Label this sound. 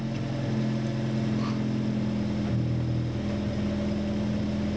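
car engine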